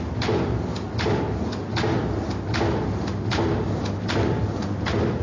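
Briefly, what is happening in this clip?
Triplex-row paper cup die-cutting machine running.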